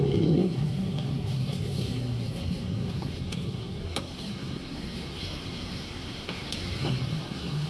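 A few sparse, small metallic clicks from a long Phillips screwdriver working the brake drum's retaining screw, over a steady low background hum that drops away about half a second in.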